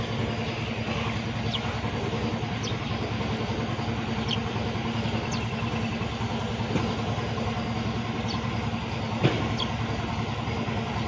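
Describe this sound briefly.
A boat's engine idling steadily in a low, even hum.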